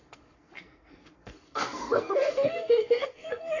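A quiet lull with a faint tick or two, then laughing and chuckling from about two seconds in.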